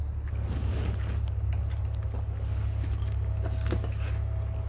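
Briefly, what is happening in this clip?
Wood fire burning in a clay chulha while sticks of firewood are handled and pushed in: scattered clicks, knocks and crackles over a steady low rumble.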